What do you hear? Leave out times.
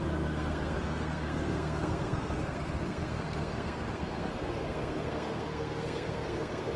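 Diesel engine of a Bobcat T595 compact track loader idling steadily.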